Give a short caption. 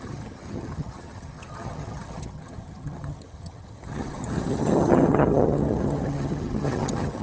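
Skis sliding and scraping on packed snow during a downhill run, swelling and fading several times, with wind on the microphone.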